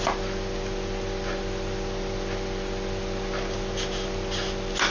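Handling of a Sigma 70-300mm zoom lens: a small click just after the start and one sharp click about five seconds in, over a steady low electrical hum.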